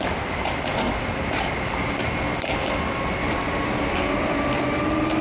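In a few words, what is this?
footsteps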